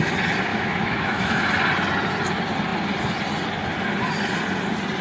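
Distant steam train hauled by the Peppercorn A1 Pacific locomotive Tornado, passing along the shore: a steady rumbling noise with no clear exhaust beat.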